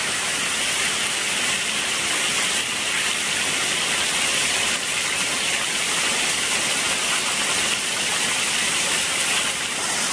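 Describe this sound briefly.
Small mountain stream rushing and splashing over rocks close by, a loud, steady rush of water.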